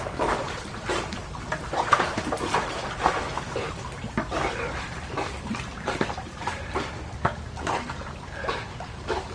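A Labrador swimming in a pool: irregular small splashes and water lapping, with the dog's breathing.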